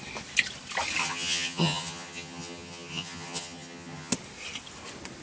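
Cooking liquid dripping and trickling from a tilted, blackened cooking pot into a metal bowl, with small clicks and clinks of the pots.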